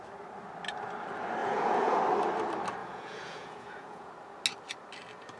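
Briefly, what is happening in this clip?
Small metal clicks and scraping from a screwdriver working inside an opened distributor, prying a part up off its pin.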